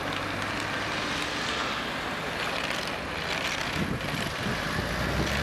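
Cars driving slowly past, one after another, with engine hum and tyre noise over steady road traffic.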